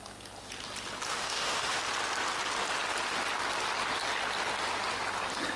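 Audience applause: many hands clapping together, swelling up about half a second in, holding steady, then thinning out near the end, fairly quiet as picked up by the lectern microphone.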